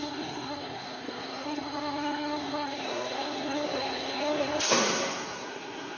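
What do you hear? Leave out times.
Laminating line machinery running: a steady mechanical drone with several held tones and a faintly pulsing hum.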